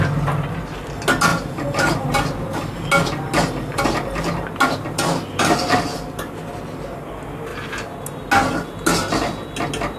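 A sieve scraping and knocking against an iron kadai as it scoops popcorn out of hot salt, with the salt rattling. Irregular sharp clicks, a few a second, quieter for a moment about two-thirds of the way through.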